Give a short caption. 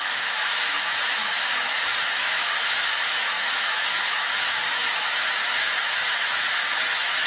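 Mountain bike's rear wheel spinning on a stationary trainer stand as the rider pedals, a steady high whirring hiss that holds an even level throughout.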